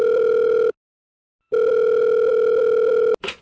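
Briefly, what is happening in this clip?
Telephone ringback tone.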